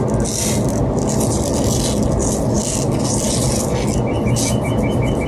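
Scratchy rubbing and rustling in a string of short, irregular bursts over a steady low background.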